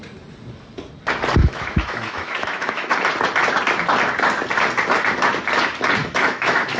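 A small group of people clapping, starting about a second in and carrying on steadily, with two dull low thumps as it begins.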